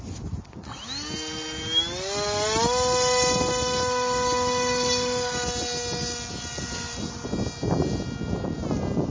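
A 1600-watt electric RC plane's motor and propeller spinning up with a steeply rising whine about half a second in, then holding a steady, high whine at full throttle as it flies off; the pitch sinks a little and drops a step near the end. Wind buffets the microphone underneath.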